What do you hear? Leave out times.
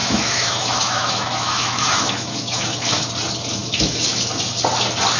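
Water running and splashing in a dog-grooming tub as a standard poodle's thick coat is rinsed.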